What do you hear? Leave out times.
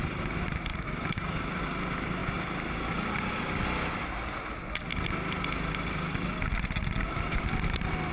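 Go-kart running at speed through laps, its pitch climbing and falling again and again as it accelerates and slows, with scattered sharp knocks and rattles from the chassis.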